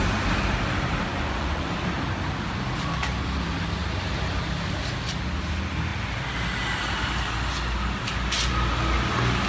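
Steady low rumble of motor vehicle noise in the background, with a few faint clicks.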